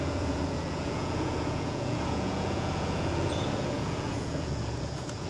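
Diesel truck engine running steadily as the truck drives on, a low, even hum heard from inside the cab, easing slightly near the end.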